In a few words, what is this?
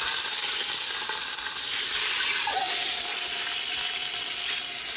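frying meat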